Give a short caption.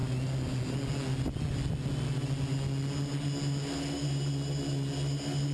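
A quadcopter's brushless motors and propellers, heard loud and close from on board in flight.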